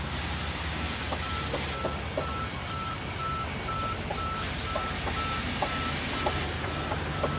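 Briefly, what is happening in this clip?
Large vertical band saws running in a sawmill: a steady low hum under a high, constant whine from the blades. Short knocks of timber being handled come now and then.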